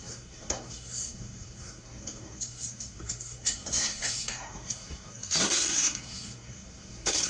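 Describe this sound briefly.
Kitchen handling noises.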